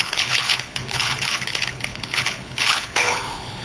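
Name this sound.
clicking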